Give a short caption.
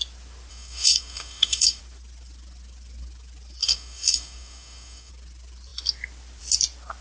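Computer mouse and keyboard clicking.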